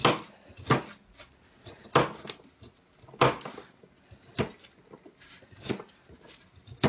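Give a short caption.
Knife blade shaving strips from the side of a hardwood mallet head, stroke after stroke.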